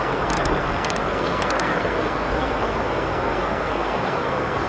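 Steady rush of wind noise, with a run of light, high-pitched ticking clicks in the first two seconds from a fishing reel being handled on the rod rest.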